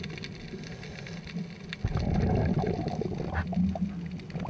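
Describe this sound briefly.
Underwater recording.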